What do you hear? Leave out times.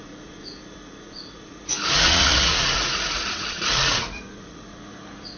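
Industrial sewing machine stitching a seam through cotton shirt fabric in short runs.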